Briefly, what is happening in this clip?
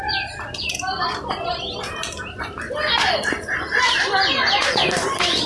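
Small birds chirping in many short calls.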